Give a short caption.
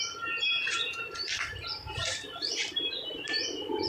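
Small birds chirping faintly: short high notes repeated in quick series.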